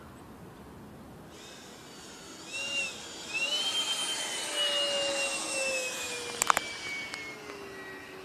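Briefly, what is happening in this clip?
Electric ducted fan (Hobbyking 64 mm, 4300 kV) of a radio-controlled L-39 Albatros model jet whining in flight.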